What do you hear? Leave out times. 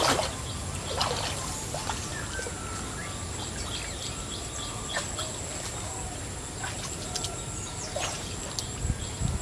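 Birds calling, with repeated short chirp trains and whistled notes, over a steady high-pitched tone and water trickling. A few splashes of someone wading through shallow water.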